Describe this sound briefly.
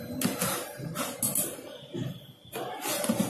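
Typing on a computer keyboard: irregular clicking keystrokes.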